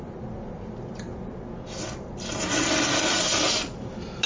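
A person slurping cold ramen noodles: two short sucking sounds, then one long noisy slurp about two and a half seconds in that lasts over a second. A sharp click comes near the end.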